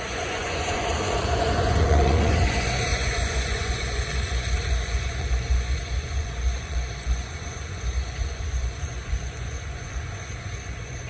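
A road vehicle passing by: its noise swells to a peak about two and a half seconds in and fades away, leaving an uneven low rumble.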